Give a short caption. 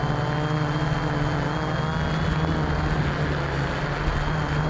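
Quadcopter's electric motors and propellers running in flight, heard from the onboard camera: a steady, loud hum of several close pitches with wind rush underneath.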